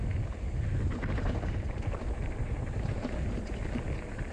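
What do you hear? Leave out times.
Wind buffeting the microphone as a mountain bike rolls down a dirt trail, with a steady rumble of tyres and scattered small rattles and clicks from the bike.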